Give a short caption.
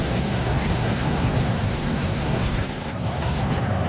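CNC plasma cutter torch cutting stainless steel sheet: a loud, steady hiss of the arc and air jet that runs without a break.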